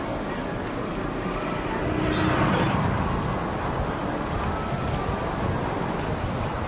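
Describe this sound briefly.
Passenger train running steadily, heard from inside the carriage as an even rumbling noise.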